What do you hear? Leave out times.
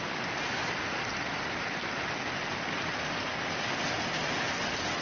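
Steady rain falling, with scattered close drips ticking through it.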